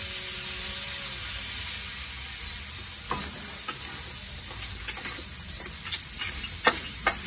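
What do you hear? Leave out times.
Crabs stir-frying in a steel wok: a metal spatula scrapes and clacks against the pan over a steady sizzle.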